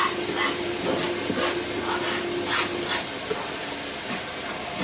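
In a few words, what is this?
spatula stirring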